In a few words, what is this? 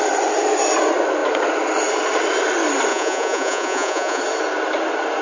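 excavator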